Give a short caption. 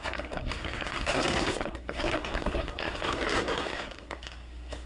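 Packaging being unwrapped by hand.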